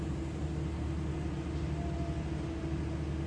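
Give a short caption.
Heavy diesel machinery running steadily, a low, even drone with a few fixed hum tones.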